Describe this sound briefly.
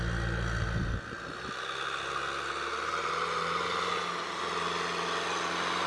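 Kubota M6040SU tractor's four-cylinder diesel engine running steadily under load as it pulls a rotary tiller through the soil.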